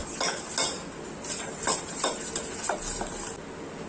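Steel spoon stirring butter and powdered sugar in a stainless steel bowl, with about five sharp clinks at irregular intervals as the spoon strikes the bowl.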